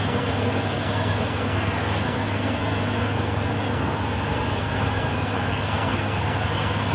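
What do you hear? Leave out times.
Komatsu D375 bulldozer's large diesel engine running steadily under load as the dozer pushes coal with its blade.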